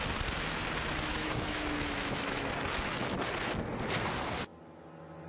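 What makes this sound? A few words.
motorcycle engine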